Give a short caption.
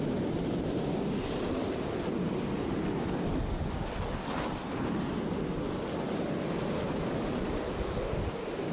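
Sea surf breaking and washing over rocks, a steady rush of water noise, with wind buffeting the microphone.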